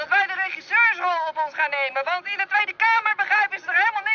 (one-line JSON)
{"title": "15O - Occupy Den Haag, Plein, speech Jessica", "date": "2011-10-15 14:00:00", "latitude": "52.08", "longitude": "4.32", "altitude": "9", "timezone": "Europe/Amsterdam"}